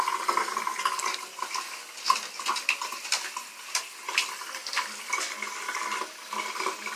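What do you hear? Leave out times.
Shower water spraying and splashing onto a wet dog and the tub floor while hands scrub its wet fur, with many small splashy clicks.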